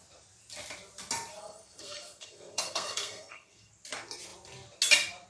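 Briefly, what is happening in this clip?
Metal spoon clinking and scraping against a metal kadhai and plate as fried dumplings are lifted out of hot ghee: scattered sharp clatters.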